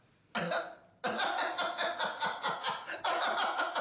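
A man laughing hard: a short breathy burst about half a second in, then a long run of rapid ha-ha pulses from about a second in.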